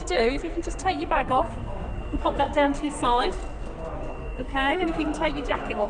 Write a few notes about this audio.
One of the consequences of the war on terror and resulting security paranoia as it effected recordists, photographers, film makers and even some tourists in the UK. This law was repealed in 2010 after it had been declared a breach of human rights by the European Court of Human Rights. Today recording in London is being restricted by the increasing privatisation of what was once public space and one has to deal with security guards of buildings and other premises.